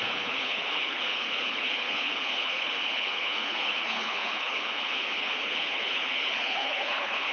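Rail transfer cart's hydraulic system running steadily with an even hiss as its tilting table lowers.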